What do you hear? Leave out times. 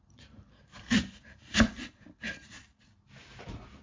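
Fruit being cut and handled for a fruit salad.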